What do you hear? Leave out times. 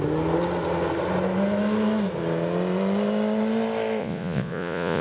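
Mitsubishi Lancer Evolution rally cars with turbocharged four-cylinder engines driven hard on gravel, the engine note climbing and dropping over and over as they run through the gears.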